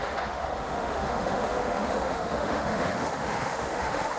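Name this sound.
diesel train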